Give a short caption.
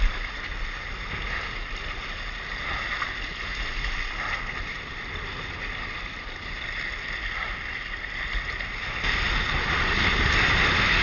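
Water and wind rushing past a windsurfing board and sail, a steady hiss.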